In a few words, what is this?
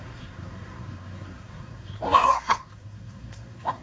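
chicken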